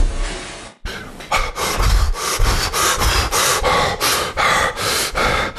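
A rushing noise fades away, then cuts off about a second in. After that a man pants in quick, heavy breaths, about three a second.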